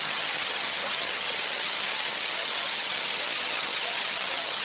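Creek water cascading over boulders: a steady, loud rush.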